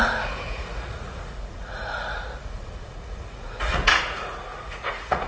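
Two short breathy gasps from a person, then a few sharp knocks and clatters, the loudest about three and a half seconds in.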